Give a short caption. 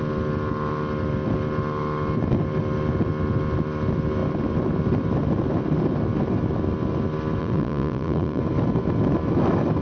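Single-cylinder four-stroke engine of a Honda Vario 110 carburettor scooter, bored up to a 55 mm piston (about 130 cc), at full throttle in a top-speed run.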